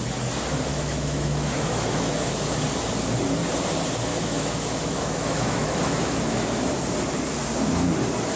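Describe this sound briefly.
Sea-Doo RXP 260 personal watercraft's supercharged Rotax 1503 three-cylinder engine idling steadily at about 1,900 rpm in a test tank, with water churning. It is a test run after servicing, with the engine monitored on a diagnostic computer.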